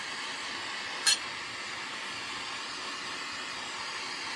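Small handheld gas torch flame hissing steadily while it shrinks heat-shrink tubing over wire connectors, with one sharp click about a second in.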